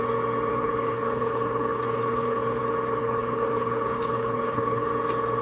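Steady motor hum of an electric chocolate fountain running, with a few faint clicks.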